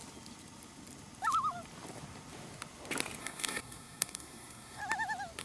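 A bird gives two short quavering calls, each wavering quickly up and down in pitch, about a second and a half and four and a half seconds in. A campfire crackles between them with a few sharp pops.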